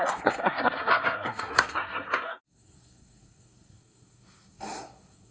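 Several people laughing loudly in quick pulses. The laughter cuts off suddenly about two and a half seconds in, leaving a faint hiss broken by two brief sounds, one near five seconds and one near the end.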